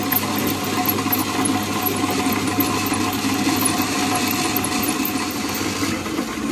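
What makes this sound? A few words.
drill press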